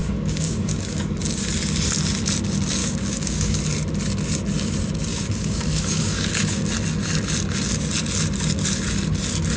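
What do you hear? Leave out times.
Fingers and palms rubbing thin artist tissue paper over an inked gel printing plate, burnishing it down onto the plant stems and leaves beneath: a continuous scratchy rustle and crinkle of skin on paper.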